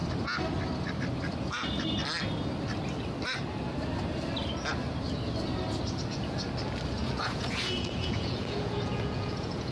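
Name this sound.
duck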